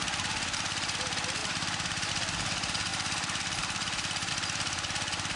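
Small engine of a pond water pump running steadily with a fast, even beat, pumping the water out of a fishing pond.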